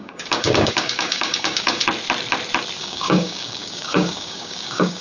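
Hot frying oil sizzling with a steady hiss. A fast run of sharp crackles slows over a couple of seconds, then a few louder, separate pops follow.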